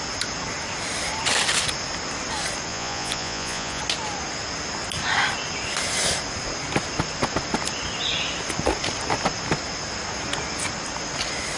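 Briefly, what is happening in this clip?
Insects droning steadily at a high pitch, with scattered small clicks and rustles from hands peeling a small green citrus fruit.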